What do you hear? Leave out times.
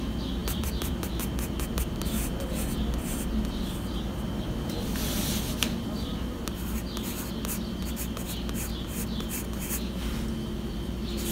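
Graphite pencil scratching on sketchbook paper in runs of quick, short hatching strokes, with a few longer rubbing strokes between them.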